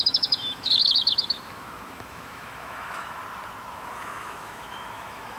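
A small songbird sings two quick phrases of rapid, repeated high notes, the second starting about half a second in, over a steady low background hiss.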